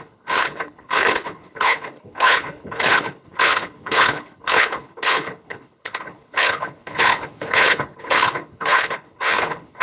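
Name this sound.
ratchet wrench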